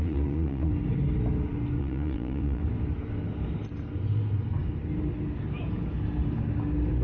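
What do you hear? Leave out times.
Car engines idling with people talking around them.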